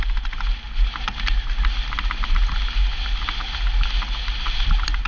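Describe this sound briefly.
Mountain bike riding downhill over grass and loose stones: tyre noise with frequent sharp rattles and knocks from the bike over the rough ground, under a constant low wind rumble on the microphone.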